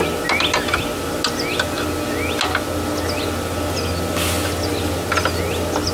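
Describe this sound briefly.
Scattered sharp metallic clicks and taps of hand tools working the brake line fittings on a brake master cylinder. Under them, small birds give short rising chirps in little groups, over a steady low hum.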